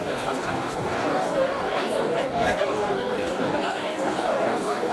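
Several people talking at once: lively crowd chatter that never pauses, with voices overlapping.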